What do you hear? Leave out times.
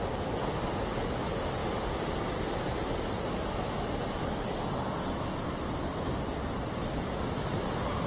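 Muddy floodwater pouring over a dam's spillway crest and crashing into the river below, a loud steady rush of water discharged to release excess.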